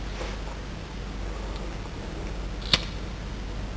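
A pocket lighter struck once, a single sharp click about three seconds in, to light a flame for shrinking heat-shrink tubing, over a low steady hum.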